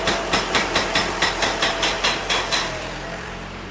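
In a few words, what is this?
hammer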